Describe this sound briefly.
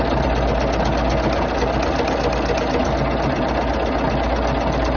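Bernina 990 sewing machine running continuously, stitching an enlarged jumbo decorative stitch while the feed moves the fabric forward, back and side to side.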